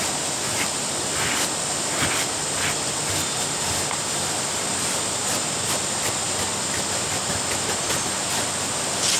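Kong rubber grooming brush stroking over a dog's short coat: a few soft, short brushing strokes, the clearest near the end, over a steady high-pitched hiss.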